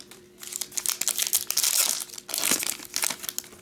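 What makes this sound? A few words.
foil wrapper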